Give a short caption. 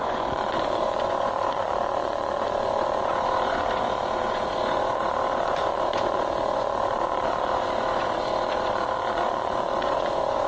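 Lightsaber's SuperONE 1.0 sound board playing its steady idle hum through the hilt speaker, with a few faint clicks.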